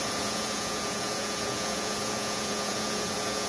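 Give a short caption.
Blastpro walk-behind steel shot blaster running with its dust collector.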